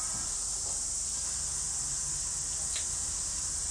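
Steady high-pitched hiss of recording background noise over a faint low hum, with one faint click about three seconds in.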